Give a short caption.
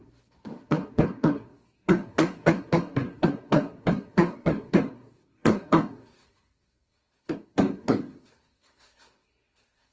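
Mallet knocking an IKEA Kallax shelf panel down onto its wooden dowels.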